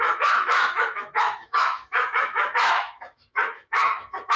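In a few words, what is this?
dog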